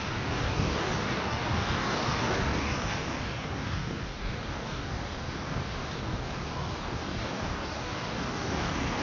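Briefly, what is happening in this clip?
Ocean surf washing and breaking, rising and falling in slow surges.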